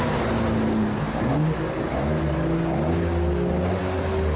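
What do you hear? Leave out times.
Mk1 Ford Escort engine revved hard again and again, rising and falling in pitch, with tyres squealing as the car slides round.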